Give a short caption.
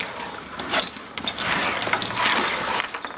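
A zip being run on a nylon military day sack, with the pack's fabric rustling and scraping and its buckles and hardware clinking as it is handled.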